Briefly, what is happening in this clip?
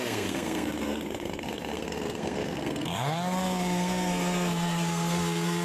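Gasoline chainsaw cutting through a coconut palm trunk.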